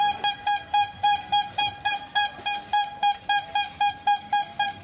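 A bicycle horn tooting over and over in a quick, even rhythm, about four short toots a second, all on the same note.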